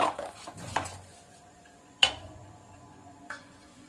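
Spiced cutlet batter being beaten by hand in a stainless steel bowl: a few quick wet strokes in the first second. Then two sharp knocks of the steel bowl, the louder one about two seconds in.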